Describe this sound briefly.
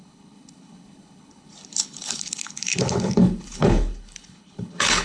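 Double-sided panel tape being handled on a plastic-cased UPS battery, with tearing and crinkling of the tape and its backing.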